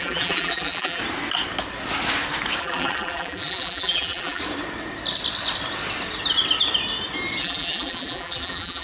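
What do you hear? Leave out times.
Songbirds singing in a continuous chorus of chirps and trills.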